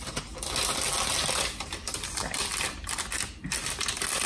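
Clear plastic packaging crinkling and rustling in the hands as a phone case is taken out, in quick irregular crackles, loudest near the end.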